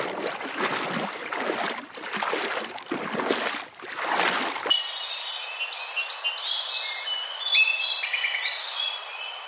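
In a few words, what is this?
robin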